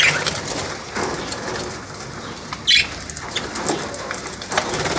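A flock of budgerigars chirping and chattering, with two louder sharp chirps, one just after the start and one about two and a half seconds in, and wings fluttering.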